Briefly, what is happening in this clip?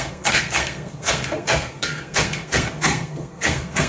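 Cleaver chopping fresh coriander leaves on a plastic cutting board.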